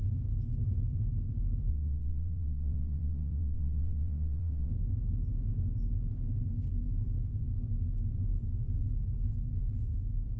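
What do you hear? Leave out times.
Steady low rumble of a car cabin on the move: road and engine drone with a faint steady hum, holding even throughout.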